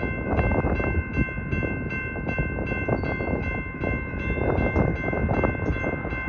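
Railroad grade-crossing warning bell ringing steadily at about two and a half strikes a second, over the low rumble and clatter of a passing train.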